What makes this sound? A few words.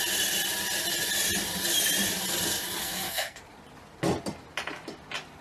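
power drill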